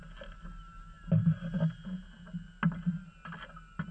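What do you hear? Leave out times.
Small fishing boat rocking on open water: knocks and slaps against the hull and gear.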